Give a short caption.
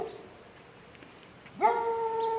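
A distant dog howling.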